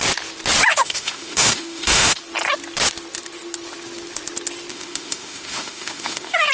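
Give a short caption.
Hand ratchet clicking in short strokes and metal tools knocking as the screws holding a Derbi Euro 3 engine's crankcase halves together are tightened one by one.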